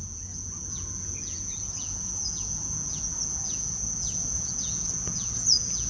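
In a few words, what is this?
birds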